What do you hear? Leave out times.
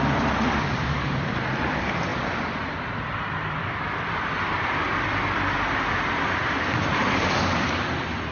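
Street traffic.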